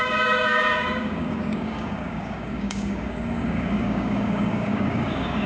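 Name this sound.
horn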